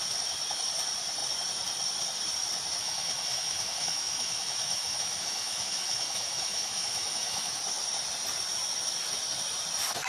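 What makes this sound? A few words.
frying meat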